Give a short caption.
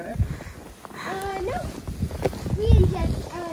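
Indistinct voices of people talking, with pauses, over a low rumble.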